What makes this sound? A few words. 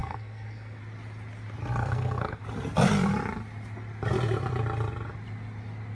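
tiger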